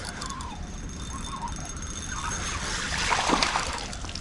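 River water running steadily, with a few faint splashes about three and a half seconds in.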